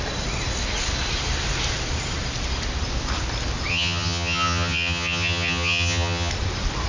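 Outdoor creekside ambience: a steady low rumble and faint hiss, with a bird giving a rising call and then a quick series of short chirps about halfway through.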